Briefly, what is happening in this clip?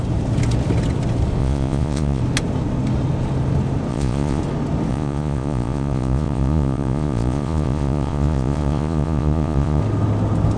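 A car driving along a road, heard from inside the cabin: a steady engine hum with tyre and road rumble, the engine note shifting in pitch now and then.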